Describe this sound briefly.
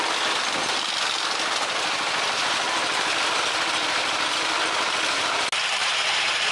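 Engine and cutting gear of a small walking-tractor sugarcane harvester running steadily, with a clattering mechanical rattle.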